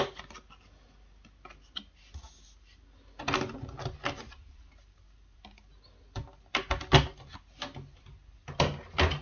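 Clear plastic packaging tray and trading cards being handled: short clicks and crackles of stiff plastic in a few brief clusters, the loudest a little past the middle.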